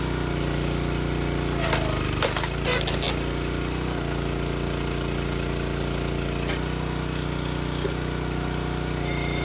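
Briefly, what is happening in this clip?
A small loader's engine running steadily, with occasional knocks and clatters of wood.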